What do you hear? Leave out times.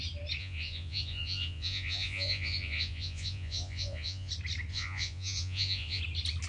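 A dense, continuous chorus of bird chirps and rapid calls, over a steady low rumble.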